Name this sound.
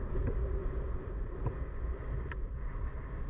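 wind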